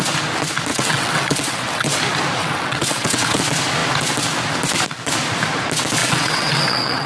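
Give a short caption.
Fireworks finale.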